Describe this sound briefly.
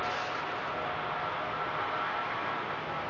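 Turbofan engines of a British Airways Airbus A321-231 climbing out after take-off and passing over, with a high whine in the engine noise.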